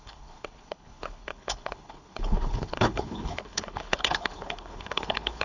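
Car keys jangling, with a run of small clicks and rattles inside the stopped car. In the second half the driver's door is opened and a low rumble comes in.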